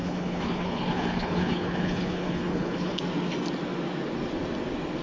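A few sharp metallic clicks of pliers working a lure's treble hooks free, the loudest about two and a half seconds in and two close together near the end, over a steady low hum.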